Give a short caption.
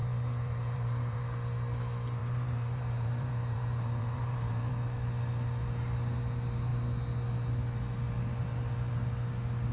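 Lennox 13HPX heat pump outdoor unit running in heating mode.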